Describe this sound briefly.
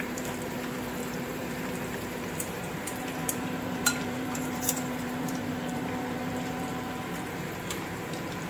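Potato chips frying in hot oil in a frying pan: a steady sizzle.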